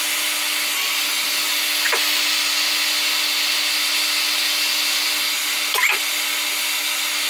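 Handheld hair dryer running steadily, blowing hot air onto a rubber bike shifter hood to soften it: a hiss of airflow over a steady motor hum. Two short clicks, the louder one about six seconds in, and the dryer cuts off shortly before the end.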